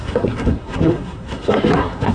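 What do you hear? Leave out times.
Fan shroud being worked down over a new radiator by hand: a string of irregular knocks, clicks and scrapes as it is pushed and rocked toward its clips.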